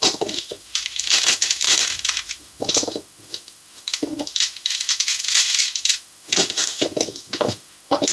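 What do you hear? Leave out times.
Plastic pieces of a taken-apart 3x3 Rubik's cube clicking and clattering as they are picked up and pushed back into place on the cube, in quick runs of clicks with short pauses between them.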